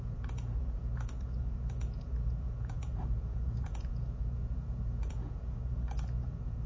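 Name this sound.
computer keyboard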